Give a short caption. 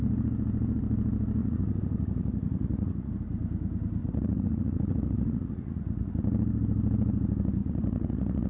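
Triumph Scrambler 1200 XC's 1200 cc parallel-twin engine running at low speed.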